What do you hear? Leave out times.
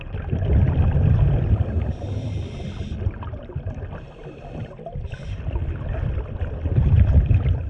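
Scuba regulator breathing heard underwater.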